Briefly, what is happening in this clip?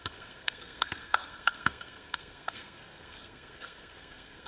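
Volleyball being struck and players' shoes on a concrete court: scattered sharp slaps and taps.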